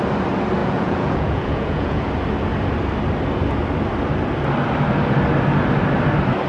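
Wind buffeting the camera microphone on a high-rise balcony: a steady low noise with no let-up.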